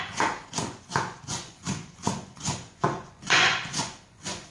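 Kitchen knife slicing a raw artichoke thinly on a wooden cutting board, in a steady chopping rhythm of about two and a half strokes a second. The loudest stroke comes about three and a half seconds in.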